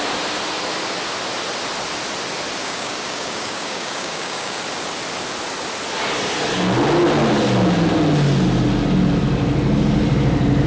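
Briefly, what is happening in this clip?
Twin-turbo 427 cubic-inch LS V8 running at high revs, a loud steady rush.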